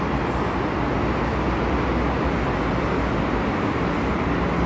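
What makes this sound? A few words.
ambient noise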